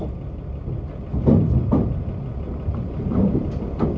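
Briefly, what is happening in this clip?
A stock lorry's diesel engine idling with a steady low hum, while cattle clatter and knock about on the floor and sides of the livestock trailer.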